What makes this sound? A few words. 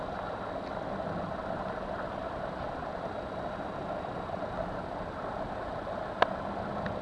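machine hum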